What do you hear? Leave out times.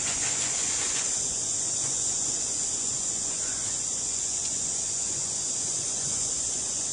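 Steady high-pitched hiss.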